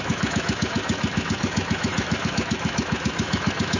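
Motorized banca's boat engine running steadily, with evenly spaced low beats at about eight a second.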